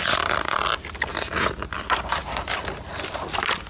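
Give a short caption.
A picture book's paper page being turned and smoothed flat by hand.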